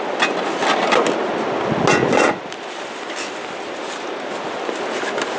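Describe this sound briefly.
Nylon stuff sack and backpack being rummaged through and handled, with irregular rustles, crinkles and small clicks, over a steady rushing background.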